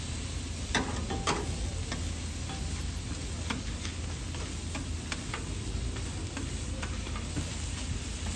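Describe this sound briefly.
Eggs frying on a hot flat-top griddle, a steady sizzle. Several short sharp clicks and scrapes of a metal spatula on the griddle as the eggs are lifted.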